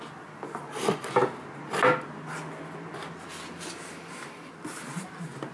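Long wooden rod handled on a hard floor: a few light wooden knocks and scrapes, with one sharp knock about one and a half seconds in and a few faint ticks near the end.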